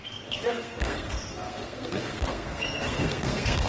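A handball thudding on a wooden sports-hall floor, in irregular thuds starting about a second in, with a few short, high shoe squeaks, echoing in the large hall.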